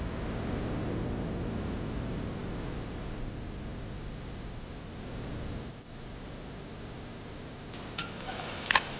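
Wind blowing hard in a mountain snowstorm, a steady rushing noise that drops briefly about five and a half seconds in. Near the end come a few short scrapes and one sharp clack as avalanche shovels dig into snow.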